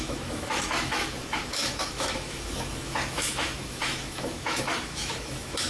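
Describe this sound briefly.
BGA rework station running with a steady low hum, with light, irregularly spaced clicks and ticks over it.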